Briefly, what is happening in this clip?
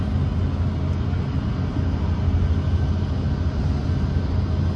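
A boat motor running steadily at low speed, a constant low hum.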